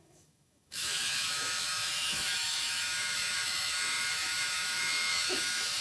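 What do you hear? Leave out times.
Small handheld electric pet grooming tool running at a steady pitch.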